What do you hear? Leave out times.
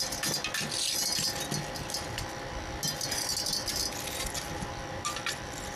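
A hammer tapping the ceramic investment shell off a freshly cast bronze mirror frame held in locking pliers.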